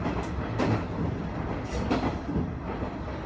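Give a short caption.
Diesel railcar running along jointed track, heard from inside the driver's cab. A steady engine hum under power carries over the wheels clicking on rail joints.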